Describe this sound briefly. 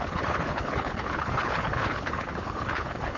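Strong wind of 30-plus knots buffeting the microphone in rising and falling gusts, over the wash of choppy sea water.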